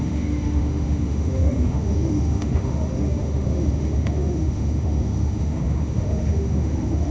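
Outdoor background with a steady low rumble, a faint, evenly pulsing high chirp above it, and scattered short, soft calls.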